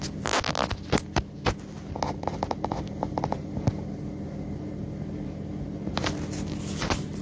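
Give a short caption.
A heavy black marble doorstop with a gold-plated steel base ring knocking and scraping on a stone countertop as it is handled and turned over.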